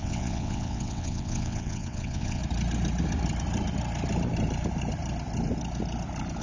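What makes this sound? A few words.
light aircraft engine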